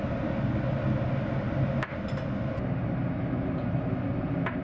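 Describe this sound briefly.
Kitchen sounds.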